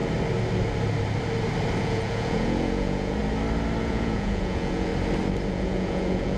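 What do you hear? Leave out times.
Polaris General XP 1000 side-by-side's twin-cylinder engine running under way, its pitch rising and falling again and again with the throttle over a steady rush of noise.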